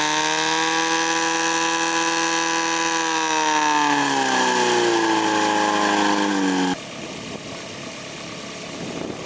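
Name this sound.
fire pump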